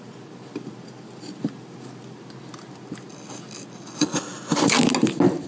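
A knife working coconut meat loose inside a halved coconut shell: a few faint clicks, then about four seconds in a loud burst of scraping and knocking.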